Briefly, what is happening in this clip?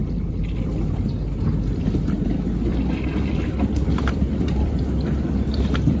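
Bosch dishwasher mid-wash on an intensive 70°C pots-and-pans cycle: water spraying and sloshing inside the tub over the steady hum of the wash pump.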